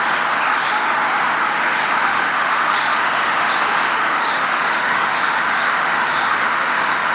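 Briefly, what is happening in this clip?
Outdoor ambience: small birds chirping repeatedly against a steady background hiss.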